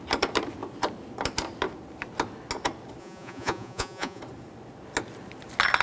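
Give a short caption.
A wrench tightening the nut on a car battery's negative terminal clamp.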